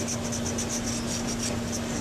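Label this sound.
sandpaper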